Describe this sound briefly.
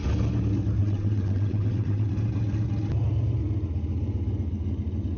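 Turbocharged 5.3 LS V8 engine running under way.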